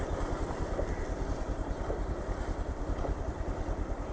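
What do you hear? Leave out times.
A Bajaj Pulsar 220F's single-cylinder engine running steadily as the motorcycle rides at low speed. It gets louder.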